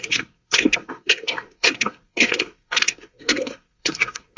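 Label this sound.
marching footsteps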